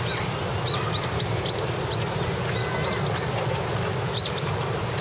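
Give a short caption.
Small birds calling: many short, high chirps that sweep up and down, scattered throughout, over a steady low outdoor rumble.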